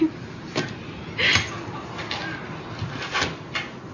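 Short rustles and scrapes of a paper bag as a cat inside it slides across a wooden floor, mixed with brief bits of a person's voice.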